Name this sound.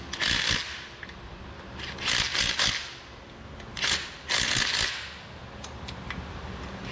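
ratchet wrench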